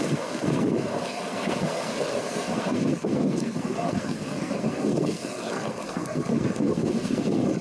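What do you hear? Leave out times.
A small geyser erupting, its water splashing and gushing from the cone in irregular surges, with wind buffeting the microphone.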